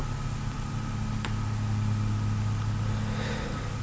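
A steady low background hum, with a single faint mouse click about one and a half seconds in.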